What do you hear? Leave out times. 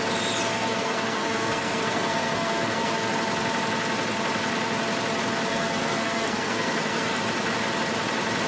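Small engine driving an abaca twin-spindle decorticating machine, running steadily while the spinning spindles strip fibre from the stalks.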